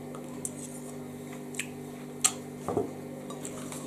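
Metal knife and fork clicking and scraping against the dish while a portion of lasagne is cut and lifted out: a few scattered light clinks, the sharpest about two and a half seconds in, over a steady low hum.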